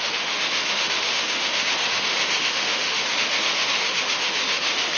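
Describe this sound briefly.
Tex-inter radial wire braiding machine running at speed, a steady rushing, rubbing mechanical noise from its many wire carriers turning around the hose core.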